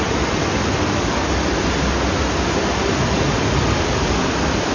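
Steady, even rush of pumped water flowing over an indoor surf simulator.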